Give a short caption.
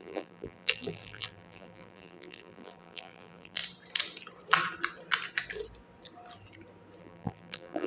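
Close-up crunching and chewing of panipuri (golgappa): crisp, water-filled puri shells cracking in irregular bursts with wet mouth sounds.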